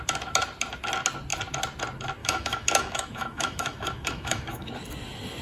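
Rapid light metallic clicking, about four or five clicks a second, as a machined steel bolt is spun by hand onto the threaded top of a milling machine spindle; the clicking stops about four and a half seconds in.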